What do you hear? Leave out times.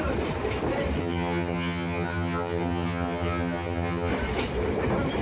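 Diesel passenger train running on the line, heard from an open carriage window: a loud, steady rumble of wheels on rail with wind noise, irregular clicks over rail joints, and a thin, high, steady whine throughout.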